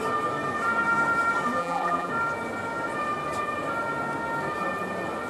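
Two-tone emergency-vehicle siren alternating between two steady pitches, switching about every half second to second, over steady city background noise.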